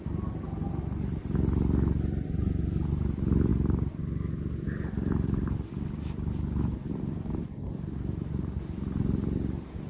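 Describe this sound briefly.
Black-and-white domestic cat purring close up and without pause.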